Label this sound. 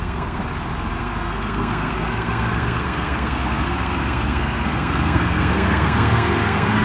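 dump truck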